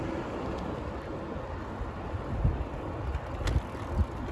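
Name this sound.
bicycle tyres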